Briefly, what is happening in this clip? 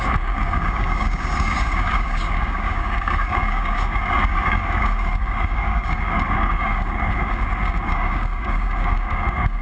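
Steady wind rushing over a bicycle-mounted action camera during a fast downhill ride, with a constant low rumble.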